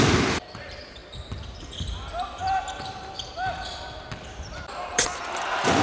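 Basketball arena game sound: crowd noise with the ball bouncing on the court. It cuts off abruptly less than half a second in, leaving a quiet stretch with a few faint short squeaks. Near the end comes a sharp bang, and the loud arena noise returns.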